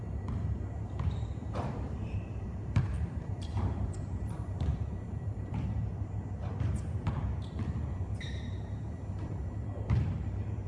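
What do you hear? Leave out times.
Basketball bouncing on a hardwood gym floor, irregular sharp thuds echoing in a large hall, with a few short sneaker squeaks over a steady low rumble.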